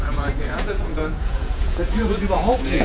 osnabrück, katharinenkirche, markt
marktambience osnarbrück, katharinenkirche
project: social ambiences/ listen to the people - in & outdoor nearfield recordings